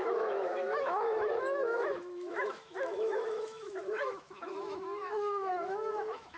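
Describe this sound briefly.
A pack of hunting hounds baying on the trail of a wild boar. Several voices give long, wavering cries that overlap almost without a break.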